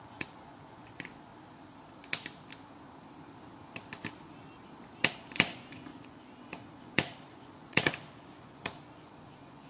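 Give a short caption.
Wood fire in a sap-boiling stove crackling.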